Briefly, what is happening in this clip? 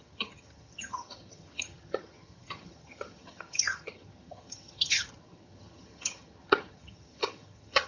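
Close-miked ASMR chewing of a soft chocolate dessert.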